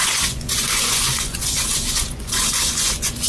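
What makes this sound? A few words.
paper wrapper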